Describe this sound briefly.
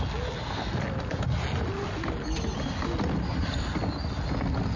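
A manual wheelchair's wheels rolling over a rough paved footpath, with footsteps and scattered clicks and rattles.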